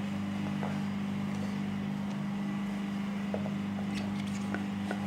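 A steady low hum, with a few faint light clicks in the second half as hands toss chopped unripe mango pieces in a plastic bowl.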